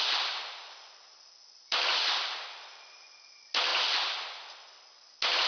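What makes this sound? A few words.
pistol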